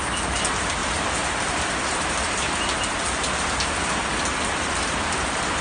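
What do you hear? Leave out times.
Steady rain falling on a lush garden: an even hiss of rain with scattered sharper drop ticks.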